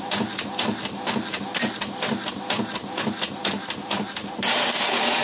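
Epson XP-322 inkjet printer printing a label: a steady run of mechanical clicks, several a second, with one sharper click about halfway through. It ends in a short rush of noise as the printed sheet comes out.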